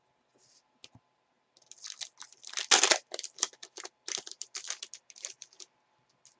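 Foil trading-card pack being torn open and its wrapper crinkled: a quick run of crinkles and rips lasting about four seconds, loudest about two and a half seconds in.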